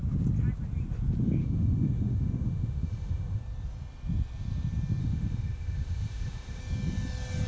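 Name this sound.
RC airplane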